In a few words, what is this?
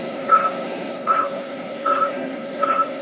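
patient monitor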